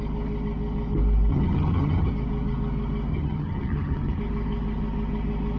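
SUV engine idling with a steady low hum. About a second in comes one sharp knock, followed by a brief louder low rumble.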